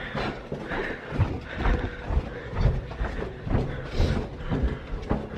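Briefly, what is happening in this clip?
Footsteps along a carpeted hallway: irregular dull thumps as people walk and jog, with rustling between the steps.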